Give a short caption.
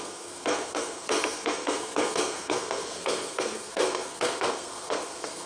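Chalk tapping against a chalkboard as characters are written.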